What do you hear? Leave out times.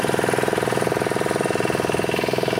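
A small fishing boat's engine running steadily while the boat is under way, its pitch and loudness holding even.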